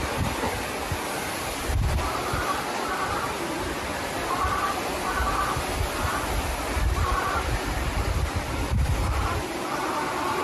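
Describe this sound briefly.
Homemade thermal fogging machine running, a steady loud hiss-like noise as it spews insecticide smoke, with irregular low thumps on the microphone.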